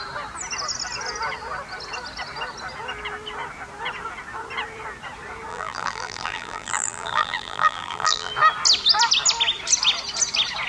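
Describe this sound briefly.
Geese honking.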